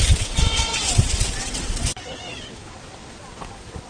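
A short bleat from a farm animal, about half a second in, over outdoor rumble and hiss; about two seconds in the sound cuts to a much quieter background with a faint high chirp.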